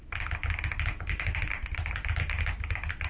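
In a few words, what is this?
mechanical keyboard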